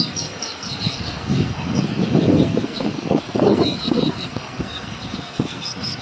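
Small birds chirping in quick runs of short, high, falling notes, over a faint steady high-pitched tone. Irregular low gusts of wind buffet the microphone, loudest about three and a half seconds in.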